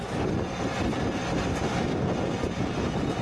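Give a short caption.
Ride-on rice transplanter's engine and planting mechanism running as it works through a flooded paddy.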